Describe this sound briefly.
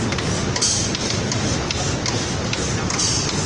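Automatic paint spraying line machinery running steadily.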